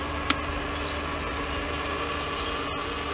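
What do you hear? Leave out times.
Steady hiss and low rumble from a miniature live-steam locomotive raising steam.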